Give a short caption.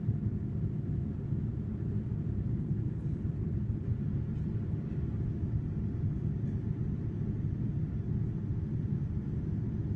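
Cabin noise of a Boeing 787-9 airliner climbing out after take-off: a steady low rumble of the engines and rushing air, with a faint steady whine above it.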